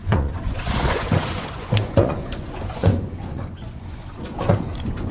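An alligator snared on a catch pole is hauled out of the water against the edge of a metal dock: water splashing and a series of irregular knocks and thumps as its body and the pole strike the dock.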